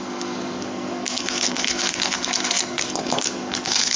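Gold foil wrapper of a 1995 Upper Deck Fútbol Argentino card pack crinkling and crackling as it is handled, starting about a second in, over a faint steady hum.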